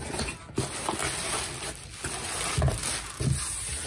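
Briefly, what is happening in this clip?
Unboxing handling noise: a box cutter slicing packing tape on a cardboard box, cardboard flaps opening, bubble wrap rustling and cellophane-wrapped card packs crinkling.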